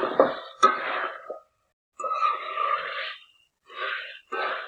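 Metal spatula scraping and stirring chicken pieces in hot oil in a metal wok, in four or five short strokes with brief gaps between them. The chicken is being dry-fried in oil with no water added (the kosha stage of a Bengali curry).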